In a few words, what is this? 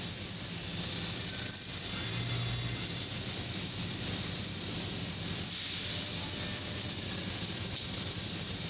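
arc welder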